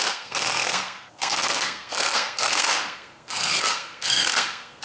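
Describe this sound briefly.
Cordless drill turning the screw of a homemade puller on an engine block, to lift a main bearing cap out. It runs in a string of short trigger pulses.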